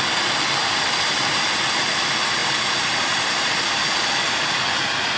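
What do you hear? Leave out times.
Gas torch burning steadily with a constant rushing hiss, its flame heating a copper piece from below a mesh trivet to fuse powdered enamel.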